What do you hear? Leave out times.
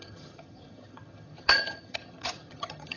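Metal speedometer housing and gauge being handled and fitted together: scattered clicks and clinks of metal on metal, some ringing briefly.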